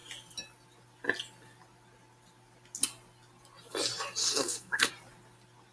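A person chewing and smacking her lips while eating mussels, in short scattered bursts, with a louder cluster about two-thirds of the way through.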